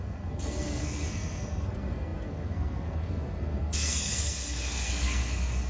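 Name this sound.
passenger train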